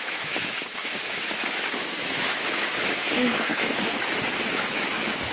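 Skis hissing and scraping over packed snow during a run, mixed with wind rushing over a helmet-mounted GoPro's microphone; a steady noisy rush.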